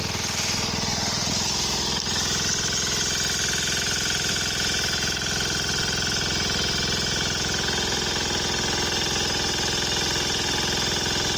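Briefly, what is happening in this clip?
Lombardini single-cylinder diesel engine of a walk-behind power weeder running steadily, its rotary tines in the soil.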